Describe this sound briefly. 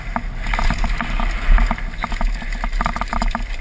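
Downhill mountain bike descending a rocky, rooty dirt trail: a steady rumble from the tyres on the ground, full of sharp clicks and rattles from the bike over bumps.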